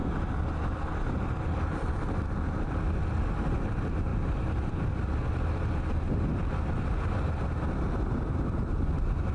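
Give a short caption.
Yamaha Factor 150's single-cylinder four-stroke engine running steadily at cruising speed on the road, mixed with wind noise on the microphone.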